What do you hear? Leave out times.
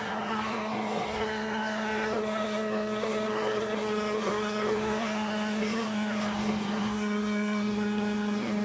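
Engine and pusher propeller of a Kasperwing ultralight running at steady power.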